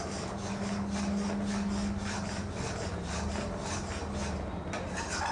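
Flat metal spatula scraping and stirring thickening milk in a metal kadhai, a steady rasping rub as the milk is reduced to khoya. One louder scrape comes about five seconds in.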